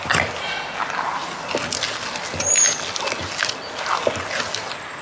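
Thick rice batter being ground and pushed around in a traditional hand stone grinder: irregular wet scrapes and clicks of stone and batter.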